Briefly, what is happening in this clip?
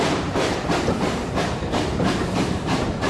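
A steam-hauled heritage train behind ex-GWR 0-6-0 pannier tank No. 5764, heard from an open carriage window: a steady rumble of the train running.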